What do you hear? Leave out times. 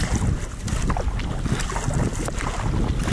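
Wind buffeting the camera microphone over the splash and drip of kayak paddle strokes on calm water.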